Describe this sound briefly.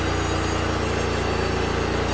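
Rima 36 portable band sawmill running, its engine steady under a dense high hiss as the blade cuts through a white ash log.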